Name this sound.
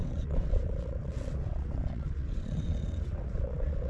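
cat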